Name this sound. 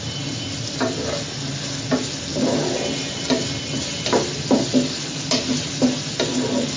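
frying onions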